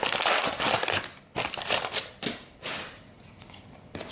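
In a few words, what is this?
foil wrapper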